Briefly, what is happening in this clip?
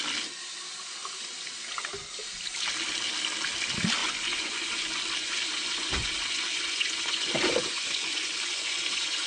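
Kitchen faucet running steadily into the sink, with scattered knocks and clinks of dishes being handled in the water.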